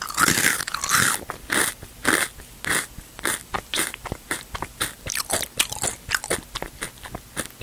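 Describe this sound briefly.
Square potato and sweet potato chips being bitten and chewed close to the mouth.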